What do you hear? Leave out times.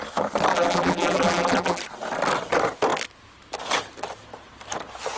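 Red plastic ground tubes of a firework rocket stand being pulled out of a cardboard box.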